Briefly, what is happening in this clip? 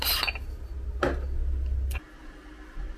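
Kitchenware handling: a run of sharp clicks and knocks, like dishes and utensils being set down, over a low rumble. After a cut, a quieter steady hum.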